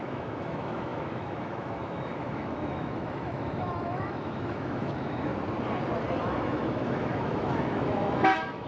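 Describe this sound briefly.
Steady motorbike and car traffic on a busy city street, with faint voices.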